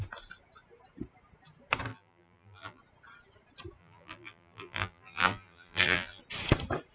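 A hardcover picture book's paper pages being handled: scattered light taps and clicks of fingers on the paper, then, from about four and a half seconds in, louder rustling as a page is lifted and turned.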